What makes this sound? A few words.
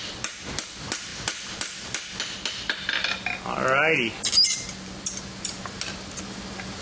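hammer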